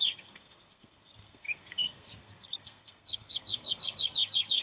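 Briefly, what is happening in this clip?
A small songbird singing.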